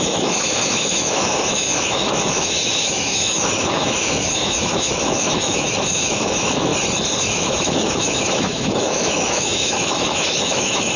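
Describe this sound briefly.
Gas torch flame hissing steadily as it melts copper scrap in a ceramic crucible.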